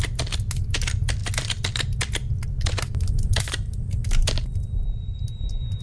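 Fast, irregular typing on a computer keyboard over a steady low rumbling drone. The typing stops about four and a half seconds in, a thin high steady tone comes in, and a brief rush of noise follows near the end.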